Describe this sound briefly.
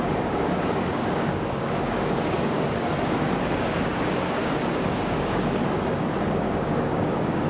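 Steady rushing noise of wind and waves by the sea, with a low steady hum underneath.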